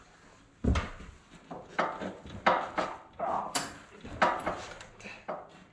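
Irregular knocks and clunks, about one a second, from an old Gilson riding lawn tractor with a dead engine being shoved and rocked across wooden floorboards.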